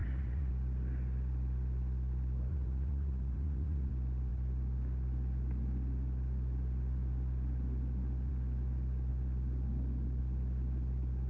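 Steady low electrical hum, a stack of even tones that never changes, with a faint rumbling noise beneath it: the hum of an old film soundtrack transfer.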